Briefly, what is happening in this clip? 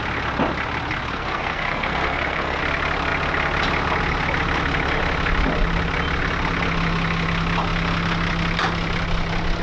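Flatbed tow truck's engine idling steadily while a four-wheel drive is loaded onto it, the engine note shifting pitch a few times, with scattered clicks and knocks.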